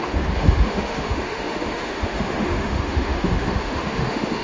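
Steady rushing outdoor noise with a gusty low rumble of wind on the microphone, mixed with the rustle of a tree's leaves and branches as a person climbs it; a light knock comes less than a second in.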